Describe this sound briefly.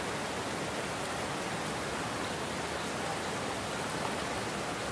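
Steady rush of water pouring over a low concrete weir and churning into white water below, even and unbroken throughout.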